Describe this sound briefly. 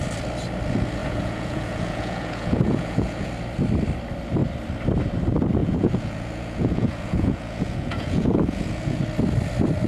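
John Deere 60D mini excavator's diesel engine running steadily as the machine digs and dumps spoil from its bucket.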